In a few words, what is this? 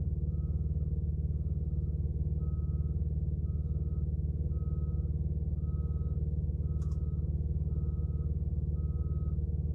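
backup alarm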